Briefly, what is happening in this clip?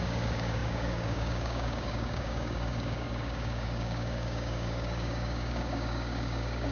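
Ditch Witch SK752 mini skid steer engine running steadily while the machine is driven and its bucket is worked.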